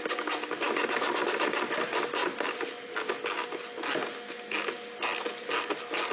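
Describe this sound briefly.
Hand ratcheting screwdriver with a socket bit clicking as it turns fasteners into a plastic bumper panel.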